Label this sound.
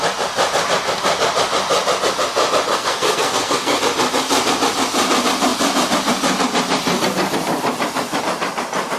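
steam train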